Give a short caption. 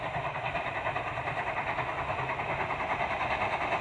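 Norfolk & Western 611, a J-class 4-8-4 steam locomotive, approaching under steam: a fast, steady exhaust beat that grows steadily louder as it nears.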